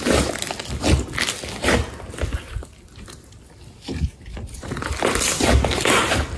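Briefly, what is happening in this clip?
Hands kneading and squeezing thick glossy slime mixed with clay: wet squishing with crackling and popping as trapped air bursts, coming in bursts with short pauses between squeezes.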